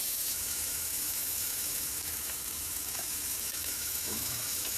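Chicken thighs sizzling on the hot wire rack of a Cobb grill over lit charcoal heat beads, fat dripping onto the coals. The sizzle is a steady hiss, loudest in the first half second, with two short clicks a little before four seconds in.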